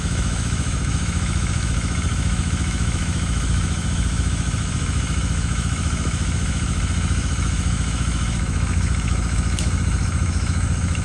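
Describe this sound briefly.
A small engine runs steadily at an even speed throughout.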